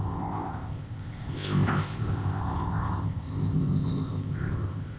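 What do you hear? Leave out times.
Calico cat purring in repeated swells as it is stroked and rubs against a hand.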